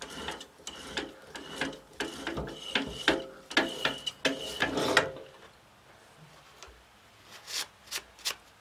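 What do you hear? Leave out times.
A bottoming tap being turned by hand into a shallow hole in a cast iron cylinder flange.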